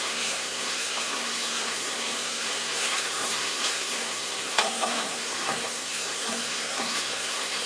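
Ground beef sizzling as it browns in a stainless-steel skillet while a spatula stirs and scrapes through it, with a few sharper scrapes against the pan about four and a half seconds in.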